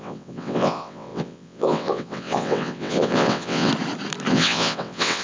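A boy coughing, sputtering and gasping in short breathy bursts after taking a mouthful of malic acid powder, reacting to its intense sourness; the bursts come thick and fast from about one and a half seconds in.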